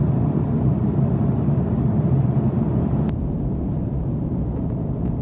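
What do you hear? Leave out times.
Steady cabin drone inside an Airbus A330-300 airliner in flight.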